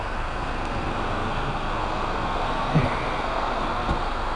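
Wind blowing across the camera's microphone: a loud, steady rushing noise with a rumble underneath.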